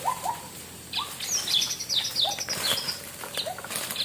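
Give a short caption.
Rainforest birds calling: a run of short, repeated up-slurred whistled notes.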